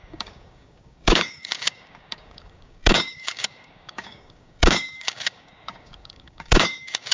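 Pump-action 12-gauge shotgun firing buckshot, four shots at an even pace about every two seconds. After each shot there is a double clack as the pump is worked back and forward.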